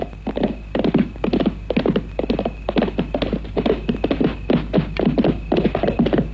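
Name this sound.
horse hooves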